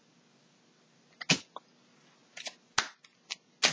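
Tarot cards being shuffled and handled: after a quiet moment, about six short, sharp snaps and taps of the cards, starting about one and a half seconds in.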